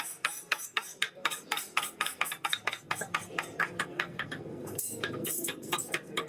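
Wooden mallet striking a carving chisel into rosewood: quick, light, even taps at about five a second.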